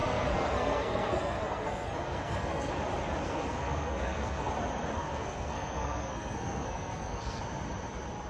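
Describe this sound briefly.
A train running through the station, its low rumble gradually fading away.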